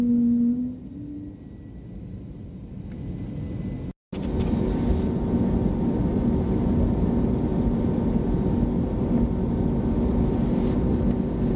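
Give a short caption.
Steady engine drone and rumble inside the cabin of an Airbus A320neo taxiing at low thrust.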